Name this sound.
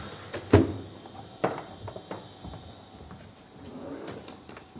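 oven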